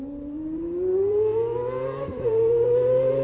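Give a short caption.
Yamaha R6 inline-four sport bike engine accelerating hard.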